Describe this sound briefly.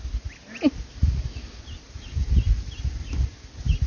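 A brood of ducklings peeping, many short high chirps overlapping throughout.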